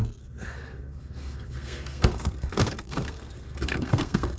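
Irregular knocks and clicks of a striped bass and gear being handled on a kayak while the fish is checked for keeper size, over a steady low hum.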